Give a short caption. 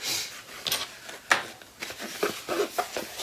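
Crackling and rustling of a diamond painting canvas's plastic protective film as the rolled canvas is unrolled and smoothed flat by hand, with many sharp crackles and taps.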